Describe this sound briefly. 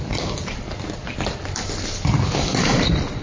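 Futsal ball being kicked on an indoor court: a few separate thuds.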